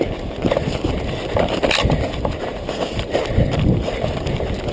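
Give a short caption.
A runner's footfalls and the rustle of brushing through heather and low forest undergrowth, heard close up from a chest-mounted camera, as irregular low thuds.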